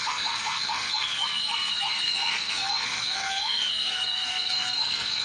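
Tropical forest ambience: a high insect tone pulsing rapidly and steadily, falling whistled calls about every two seconds, and a run of short rising chirps that slow down and give way to long, lower held notes about two thirds of the way through, all over a steady hiss.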